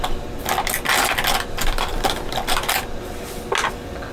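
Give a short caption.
Makeup products and their plastic cases being handled on a tabletop: irregular bursts of clicks, taps and rustling as items are picked up, opened and set down.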